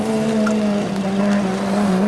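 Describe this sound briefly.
Renault 5 rally car's engine revving hard on a twisting stage. Its note climbs under acceleration and falls sharply several times as the car brakes and changes down for the bends.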